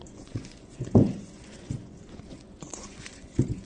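A hand kneading a soft mixture of minced chicken breast, spinach and breadcrumbs in a stainless steel bowl: faint squishing and crumbly rustling, with a thump about a second in and a smaller one near the end.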